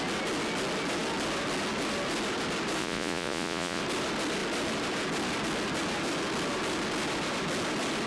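Steady, dense noise of a parade crowd, with rapid, irregular clicks or rattles running over it.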